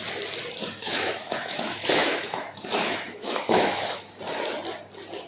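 Scissors cutting open a plastic mailer bag, the plastic crinkling and rustling in irregular bursts.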